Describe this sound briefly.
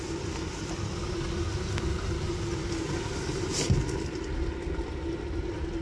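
A utensil stirring sliced mushrooms and onions in a stainless steel pot, with a quick run of clicks and scrapes against the metal, over a steady low hum.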